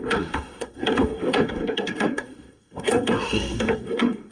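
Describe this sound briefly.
Spanner tightening the union nut on a gas boiler's injector pipe at the gas valve, a run of irregular metallic clicks and ticks as the tool works the nut.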